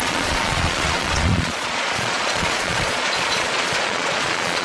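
Heavy downpour: rain falling hard and steadily, a dense even hiss. Some low rumbling comes in the first second and a half.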